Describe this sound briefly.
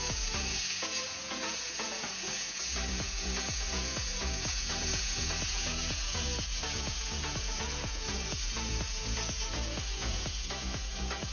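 Oil sizzling in a steel kadhai as boiled dal and spinach are stirred into a spiced tomato tadka, with a steel spoon scraping and clinking against the pan.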